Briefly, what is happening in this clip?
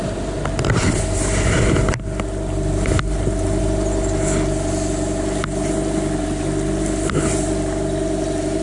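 A boat's motor running at a steady speed, a constant drone over a low rumble.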